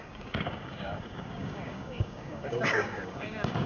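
Aerial firework shells bursting: a sharp bang about half a second in, a softer one around the middle and another sharp one near the end, with crowd voices in between.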